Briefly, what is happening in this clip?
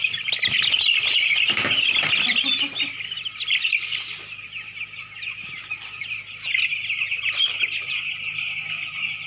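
A large flock of young broiler chicks peeping together: a dense, continuous chorus of high cheeps.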